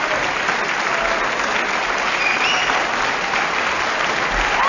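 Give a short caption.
Audience in a concert hall applauding steadily.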